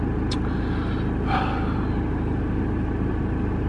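Van engine idling while stopped in traffic, heard from inside the cab as a steady low rumble. There is one light click under half a second in.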